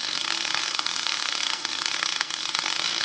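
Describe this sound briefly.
Electric arc welding on steel: the steady crackling hiss of the arc laying a bead, broken a few times by brief pauses.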